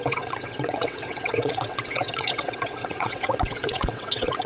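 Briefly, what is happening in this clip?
A thin stream of liquid trickling and splashing from a pipe spout into the filler hole of a small toy tank trailer, with a faint steady tone underneath.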